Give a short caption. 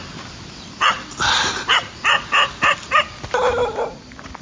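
Dog barking at an approaching stranger: short, sharp barks in quick runs of four or five, ending in a longer, lower bark.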